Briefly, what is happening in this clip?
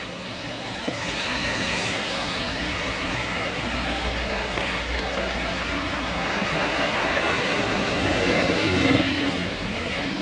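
A motor passing by.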